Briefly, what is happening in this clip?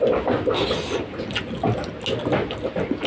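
Steel spoon clicking and scraping in a steel bowl, with close-up chewing of chiwda (beaten rice). The small clicks are irregular.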